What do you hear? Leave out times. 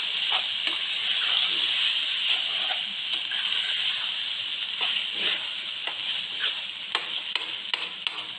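Paneer masala sizzling in a non-stick wok while a spatula stirs it, with short scraping and tapping ticks against the pan over a steady hiss.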